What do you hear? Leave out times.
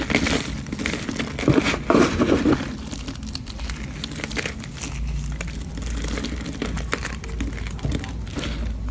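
Dry soap shavings crushed and scrunched by hand: a crisp crinkling, crackling crunch.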